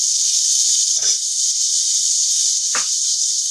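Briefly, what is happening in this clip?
Onions, green chillies, beans, carrots and garlic sizzling steadily in a hot stainless-steel skillet, with a few light knocks and scrapes as a metal spoon stirs them.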